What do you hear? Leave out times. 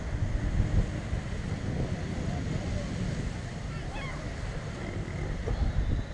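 Wind buffeting the microphone over the wash of small waves breaking on the shore, with faint voices.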